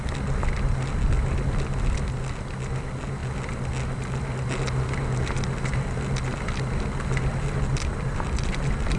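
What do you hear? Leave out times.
Steady low rumble with scattered crackles and rattles from a camera being carried along a paved trail.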